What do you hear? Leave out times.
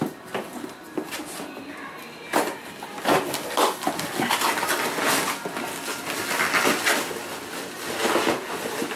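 Handling noises: a few sharp clicks and knocks.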